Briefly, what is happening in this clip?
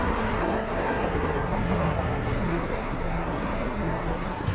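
Helicopters flying overhead: a steady rotor and turbine drone with a heavy low rumble.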